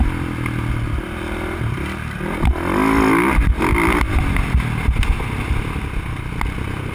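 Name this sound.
motorcycle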